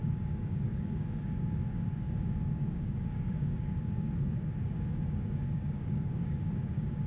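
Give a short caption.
Steady low rumble of airliner cabin noise on board a Boeing 787-9 in flight, with a thin steady whine above it.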